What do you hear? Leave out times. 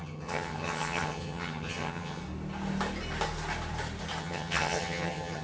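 Ice cubes dropped from a plastic cup into a glass punch bowl of juice, clinking against the glass and each other in a run of irregular clinks.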